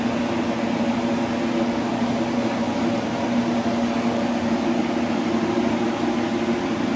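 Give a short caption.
A steady mechanical hum with several low droning tones over an even whirring noise, unchanging throughout.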